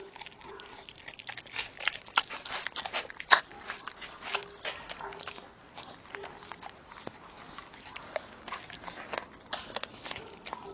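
A dog chewing and crunching raw chicken on the bone: irregular sharp crunches and clicks, densest and loudest between about two and four seconds in, with one loud crack in the middle of that stretch.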